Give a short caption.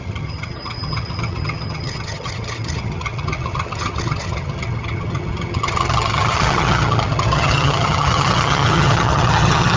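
Class 37 diesel locomotives hauling snowploughs pull away and pass close by with their engines working hard.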